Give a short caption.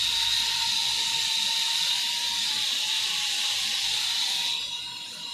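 Small coreless motors of a toy mini quadcopter running.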